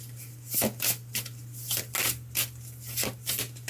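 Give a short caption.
A deck of oracle cards being shuffled by hand.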